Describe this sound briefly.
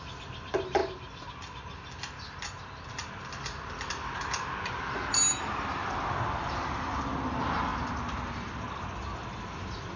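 Metal tools and parts being handled.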